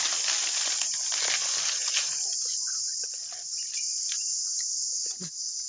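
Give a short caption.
Steady high-pitched drone of forest insects, with scattered light rustles and crackles of dry leaf litter as long-tailed macaques shift on the forest floor.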